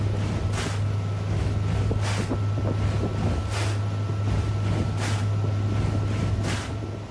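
Motorboat engine running steadily at towing speed with a low drone, wind on the microphone, and a short splashy hiss about every second and a half.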